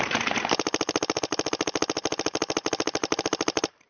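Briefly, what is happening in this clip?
Paintball markers popping in scattered shots.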